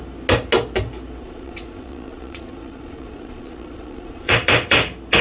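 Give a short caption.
A metal spoon tapping and knocking against a plastic measuring cup while sticky honey is scraped out of it: a quick run of about six sharp taps, a pause with a couple of faint ticks.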